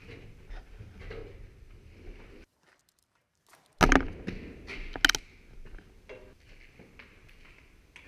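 Footsteps and scuffs in an echoing concrete room, broken by about a second of silence, then two loud knocks about a second apart and a few fainter knocks.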